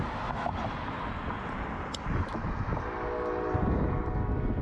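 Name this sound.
horn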